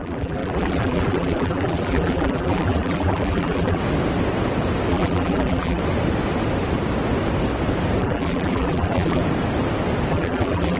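Osprey Falls, a tall waterfall, pouring onto boulders: a loud, steady rush of falling water that swells up over the first second.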